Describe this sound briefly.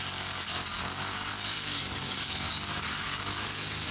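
Honda UMK450T brush cutter's GX50 four-stroke engine running at cutting speed while its blade slashes through tall grass and weeds. Brief irregular cracks and swishes of stems being struck sound over the steady engine note.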